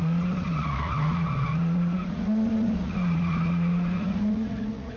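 Turbocharged car engine fitted with throttle-bypass anti-lag, running hard at high revs as the car slides through a turn on loose dirt, its pitch swinging slowly up and down with the throttle over a steady rush of tyre and gravel noise.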